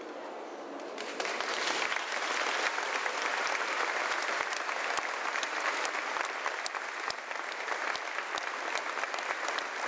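A crowd applauding, the clapping starting about a second in and running on loudly.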